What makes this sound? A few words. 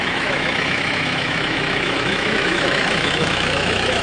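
SUV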